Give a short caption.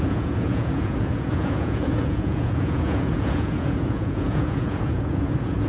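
Express passenger train running at speed, heard at an open coach door: a loud, steady rush of wind mixed with the rumble of wheels on the rails.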